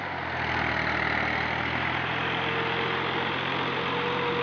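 Fiat 480 tractor's diesel engine running steadily under load as it drags a wooden plank leveller over ploughed soil.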